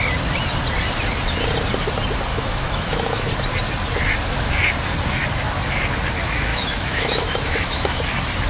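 Ducks quacking now and then on a pond, as short scattered calls over a steady low rumble.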